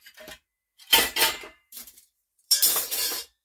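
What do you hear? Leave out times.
Aluminium scrap pieces clattering and clanking as they are handled and dropped together.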